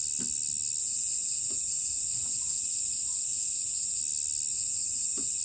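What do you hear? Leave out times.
Chorus of night insects.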